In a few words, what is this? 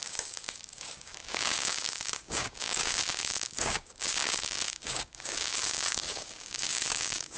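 slime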